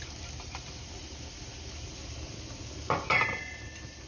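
Chicken pieces sizzling steadily in broth in a pan. About three seconds in come two sharp clinks, the second ringing on for a moment, as a utensil or container knocks against the pan.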